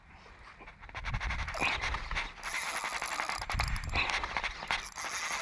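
Spinning fishing reel clicking rapidly as line works against a hooked fish, with a couple of low bumps from handling.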